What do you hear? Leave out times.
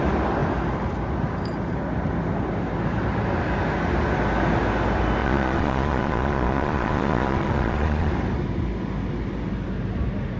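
Diesel engine of a semi truck running steadily as the truck creeps along at walking pace, mostly low-pitched.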